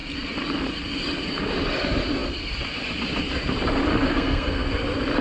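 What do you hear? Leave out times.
Mountain bike rolling down a dirt trail: tyres running over the ground and the bike rattling, with wind noise on the camera microphone. The level swells and dips with the riding.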